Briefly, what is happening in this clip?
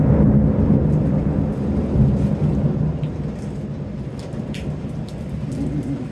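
A long roll of thunder with rain falling.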